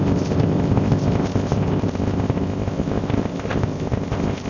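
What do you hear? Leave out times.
2015 Honda FourTrax Foreman Rubicon 4x4 ATV running steadily under way on a gravel trail, heard from its own front rack, with wind buffeting the microphone.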